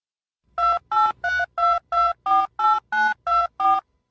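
Telephone keypad tones: ten short two-note beeps, about three a second, as when a phone number is dialled.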